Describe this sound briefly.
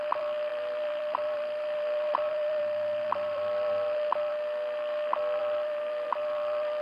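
WWV time signal received on 10 MHz shortwave through a radio's speaker.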